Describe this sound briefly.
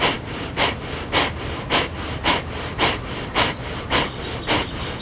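A woman's kapalabhati (skull-shining) breathing.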